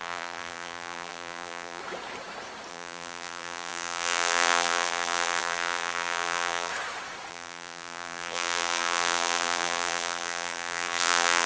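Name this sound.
sea waves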